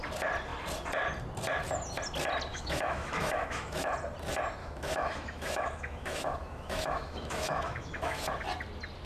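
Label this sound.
knife chopping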